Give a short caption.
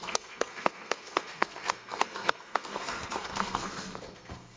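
Audience applause: a group clapping.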